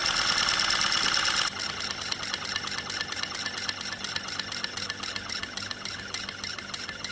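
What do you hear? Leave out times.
Model Comber rotary steam engine running off its supply hose.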